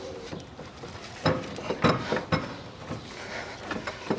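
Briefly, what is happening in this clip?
Irregular metallic clinks and knocks as the air-conditioning compressor is worked by hand out of a car's engine bay.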